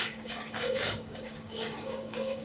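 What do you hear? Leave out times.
A deck of oracle cards being shuffled by hand, faintly: soft, irregular papery clicks and slides of the cards against each other.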